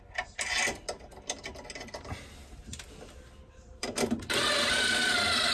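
Power drill running for about two seconds, starting about three and a half seconds in, to drive in a screw that fastens a washing machine's new drive motor. Before it, only a few faint clicks of handling.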